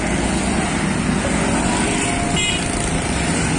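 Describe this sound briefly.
Road traffic going by: cars and motorbikes passing, a steady rumble of engines and tyres.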